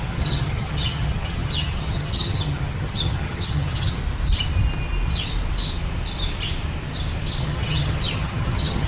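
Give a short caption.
Small birds chirping busily, with many short high chirps following one another throughout, over a low steady rumble.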